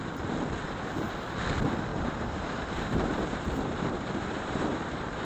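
Wind rushing over the microphone of a moving motorcycle, over the low rumble of the bike and road: a steady, unbroken noise.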